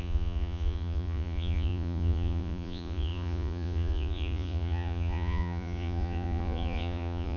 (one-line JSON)
{"title": "Chemin Lisiere de la Foret, Réunion - 20181116 150328 lg78rurv1953 chemin lisière de la foret AMBIANCE SONORE CILAOS", "date": "2018-11-16 15:03:00", "description": "Enregistrement sonore.Quartier du Matarum, CILAOS Réunion. On a ici La Réunion des oiseaux de la forêt avec ceux des jardins, le bull bull de la Réunion (merle-pei) avec le bull bull orphée (merle-maurice, celui qui domine), plus les autres oiseaux tels le cardinal, la tourterelle malgache, les oiseaux blancs et oiseaux verts, les tec tec, au loin, des martins, des becs roses, avec un peu de coq et de chiens, et de la voiture tuning. Par rapport aux années 1990 même saison, cette ambiance sonore s'est considérablement appauvrie en grillons diurnes. Il ya des abeilles. On n'entend pas vraiment de moineaux.", "latitude": "-21.13", "longitude": "55.48", "altitude": "1318", "timezone": "GMT+1"}